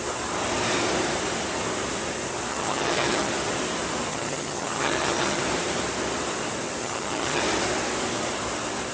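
Concept2 indoor rowing machine's air-resistance fan flywheel whooshing, surging with each drive stroke about every two seconds at a rate of 30 strokes a minute.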